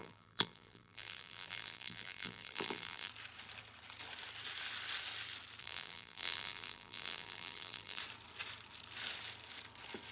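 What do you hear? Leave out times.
A few sharp clicks of a wooden spoon knocking a ceramic bowl while mixing.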